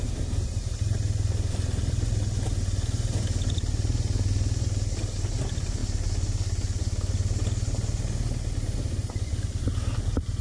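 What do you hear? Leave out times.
Motorcycle engine running steadily at low speed while riding a rough gravel track.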